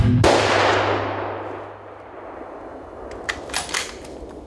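A single hunting-rifle shot about half a second in, very loud, with an echo that dies away over about a second and a half. About three seconds later come three quick sharp clicks, a quarter second apart.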